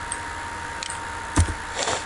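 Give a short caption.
Sparse faint computer-mouse clicks over a steady low hum and hiss.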